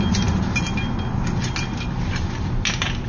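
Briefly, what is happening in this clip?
Light metallic clinks and ticks of a steel brake caliper piston tool being handled and worked against the caliper.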